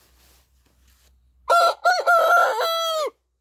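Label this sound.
rooster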